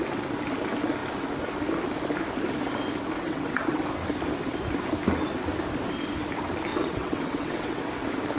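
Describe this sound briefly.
Steady trickling and splashing of water in a pond crowded with paddling turtles.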